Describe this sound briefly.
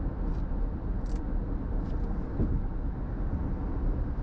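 Steady low rumble of a car cruising at freeway speed, tyre and engine noise heard from inside the cabin, with a few faint ticks.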